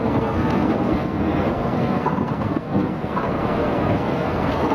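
Botchan Ressha's diesel locomotive hauling its carriage along street tram track: a steady running rumble of wheels and engine, with wind buffeting the microphone on the open carriage platform.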